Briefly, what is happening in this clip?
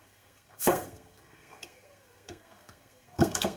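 Steel bottle opener of a folding camping cutlery tool working at a glass bottle's crown cap.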